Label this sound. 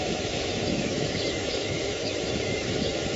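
diesel locomotive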